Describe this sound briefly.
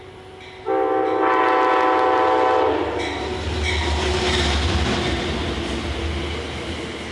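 Amtrak passenger train running through the station.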